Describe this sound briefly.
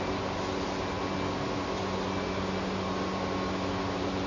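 Tobu 8000 series electric train running at a steady speed, heard from inside the motor car: wheel-on-rail rumble with a steady, unchanging hum from the traction motors and their cardan-drive gearing.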